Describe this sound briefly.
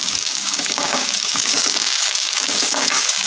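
Slit green chillies, dried red chillies and garlic cloves sizzling in hot oil in a kadai for a tempering, a steady crackle, while a spatula stirs them.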